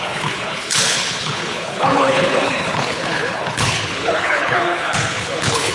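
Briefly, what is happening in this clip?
Several people talking and calling out at once in a large sports hall, with frequent thuds and knocks on the hard court floor.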